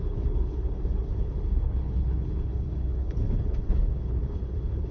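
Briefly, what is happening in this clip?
Steady low road and engine rumble of a vehicle driving through town traffic, heard from inside the vehicle.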